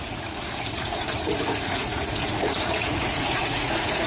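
Water running steadily as it circulates through an aquaponics system of fish tank, sump tank and grow beds.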